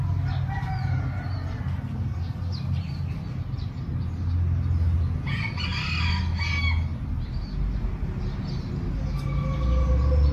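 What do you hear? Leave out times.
Rooster crowing several times over a low steady rumble.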